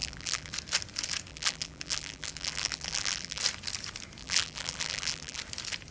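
Irregular crackling and crunching, several clicks a second, over a low steady hum.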